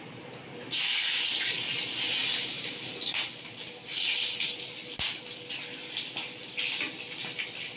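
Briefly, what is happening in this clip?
Whole spices (green chilli, cinnamon, cumin seeds and cardamom pods) sizzling in hot oil in a kadai: the tempering (phoron) stage of a curry.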